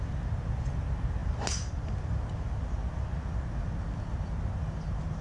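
Srixon Z 785 driver striking a golf ball about one and a half seconds in: one sharp crack with a short ringing tail, over a steady low background rumble.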